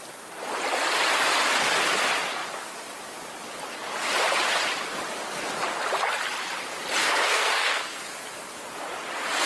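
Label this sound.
ocean waves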